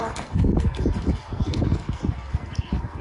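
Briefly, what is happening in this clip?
Hoofbeats of a ridden horse trotting on an arena surface, a steady rhythm of hoof strikes.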